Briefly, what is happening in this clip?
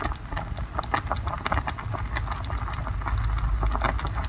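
Whole ume plums simmering in a pot of foaming liquid for plum jam.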